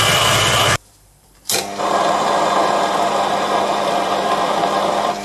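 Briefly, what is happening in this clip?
Proxxon PD 250/e mini lathe running while cutting a steel shaft.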